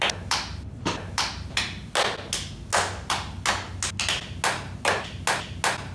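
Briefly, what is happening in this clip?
Two people's hands slapping together in a hand-clapping game: a couple of single claps.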